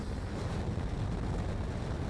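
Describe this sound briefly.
Wind buffeting the microphone over a first-generation Yamaha R3's parallel-twin engine running at road speed. The engine's pitch climbs a few times as it accelerates.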